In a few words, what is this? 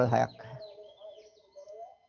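voice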